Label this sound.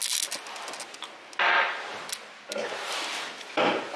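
handling noise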